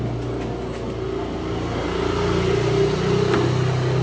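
A motor vehicle's engine running, its hum rising slightly in pitch and loudness toward the end.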